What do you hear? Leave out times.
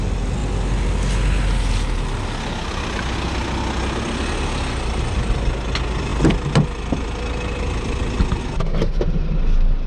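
Wind buffeting the microphone over distant surf.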